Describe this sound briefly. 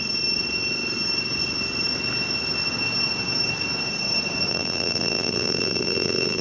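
Steady, high-pitched drone of cicadas.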